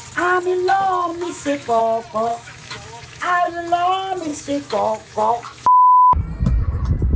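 Two censor bleeps, each a steady 1 kHz tone about half a second long, one right at the start and one about six seconds in, with a person's voice between them.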